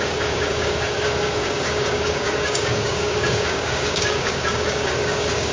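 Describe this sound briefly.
Steady room hum with an even hiss and a constant low tone, broken by a few faint clicks.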